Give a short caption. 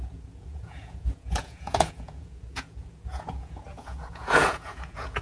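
Cardboard packaging and a small figure being handled on a wooden table: scattered light taps and scrapes.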